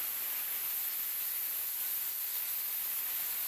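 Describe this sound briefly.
CNC cutting torch on a gantry table, with a quiet machine hum and a few clicks.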